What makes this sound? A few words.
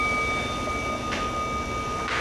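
singing bowl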